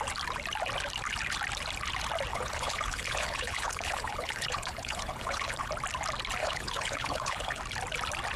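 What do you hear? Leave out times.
Steady trickling, splashing run of water with a fine crackle of bubbles and drips, typical of an aquarium's circulating water.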